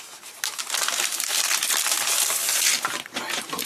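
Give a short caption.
Clear plastic bag crinkling and crackling as a paper instruction booklet is slid out of it.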